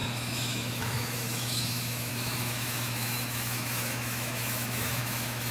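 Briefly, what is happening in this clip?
A steady low hum under an even rushing noise.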